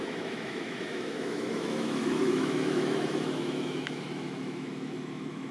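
Low steady engine hum that swells about one and a half to two and a half seconds in and then slowly fades, like a passing motor vehicle or aircraft. A short high click about three and a half seconds in.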